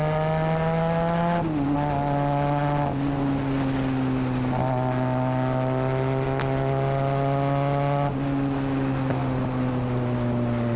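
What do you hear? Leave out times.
Benelli TNT 300's parallel-twin engine and exhaust under way.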